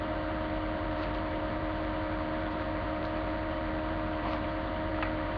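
Steady electrical mains hum with hiss, picked up by a webcam microphone, with a couple of faint clicks in the second half.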